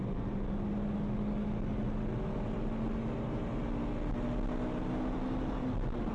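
Car engine and road noise heard from inside the cabin while driving. The engine note climbs slowly as the car pulls steadily, then drops near the end.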